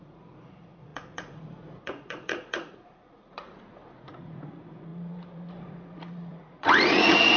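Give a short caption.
Electric hand mixer with wire beaters mixing butter and flour in a bowl.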